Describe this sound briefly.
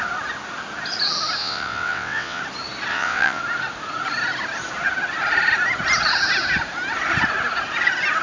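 A breeding chorus of many Ezo brown frogs (Rana pirica): dense, overlapping short calls that never let up, almost bird-like in sound.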